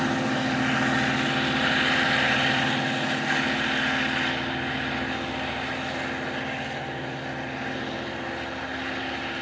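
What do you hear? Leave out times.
Diesel engine of an LIRR DM30AC locomotive running under load as the train pulls away, a steady drone that gradually fades.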